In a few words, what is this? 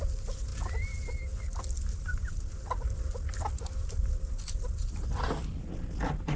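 rooster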